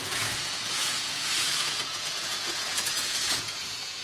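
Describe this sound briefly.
Small model train running on its track.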